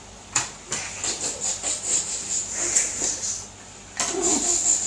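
A sealing strip being pulled off around the lid of a metal tin: a couple of sharp clicks, then two spells of scratchy crackling as the strip peels away.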